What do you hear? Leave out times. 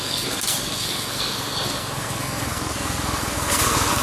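A motor vehicle driving past.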